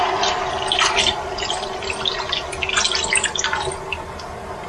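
Water dribbling and dripping from a glass measuring cup into a pot of browned chicken, tapering off into a few scattered drips.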